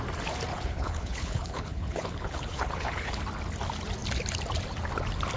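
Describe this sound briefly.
Water splashing and trickling around a paddle and an inflatable stand-up paddleboard being paddled on the sea, with many small splashes and drips over a steady low rumble of wind on the microphone.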